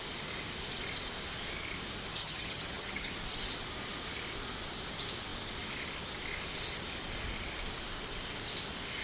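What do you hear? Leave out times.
Forest ambience: a steady high insect drone.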